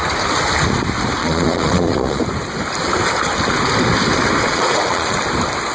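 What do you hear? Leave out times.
Wind rumbling and buffeting on the microphone over choppy lake water, with small waves lapping.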